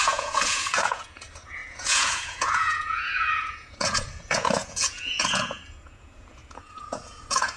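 Cut giant taro and potato pieces tipped from a steel bowl into a black iron karahi of hot water: scraping and clinking of the bowl on the pan's rim and the pieces sliding and dropping in, in several short spells.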